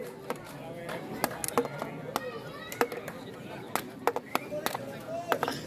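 Spectator crowd at a volleyball match: a murmur of voices with irregular sharp knocks and claps scattered through it, sometimes several a second.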